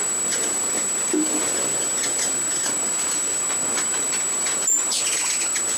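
Ruby-throated hummingbirds around nectar feeders: scattered faint high ticks and wing whirs, then one sharp high chip about four and a half seconds in, followed by a brief buzzy chatter.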